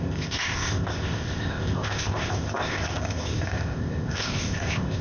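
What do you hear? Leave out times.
Paper pages of a paperback photobook turned by hand: soft rustles and swishes, with a few sharper page flips scattered through, over a steady low hum.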